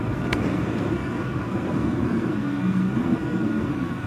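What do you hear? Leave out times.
Severe thunderstorm: a steady low roar of wind and heavy rain.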